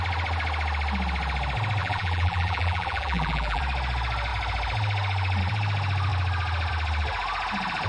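DJ sound system playing a loud competition track. A fast, warbling siren-like tone sits over deep, heavy bass notes, with repeated downward-sliding bass drops.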